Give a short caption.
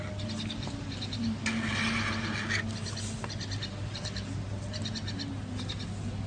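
Artline 509A marker scratching across paper.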